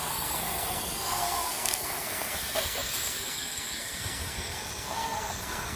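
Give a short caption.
Small electric RC hydroplane with a brushless motor running out on the water, heard faintly at a distance, its pitch rising and falling with the throttle over a steady low outdoor rumble.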